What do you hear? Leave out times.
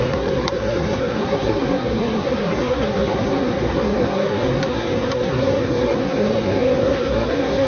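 Cabin noise of a taxiing Embraer 190 airliner, heard from inside: a steady rumble of engines at idle and air-conditioning airflow.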